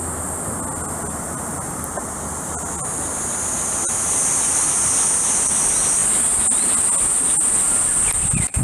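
Cicadas buzzing in a steady, high drone that swells louder through the middle. There is a brief knock near the end.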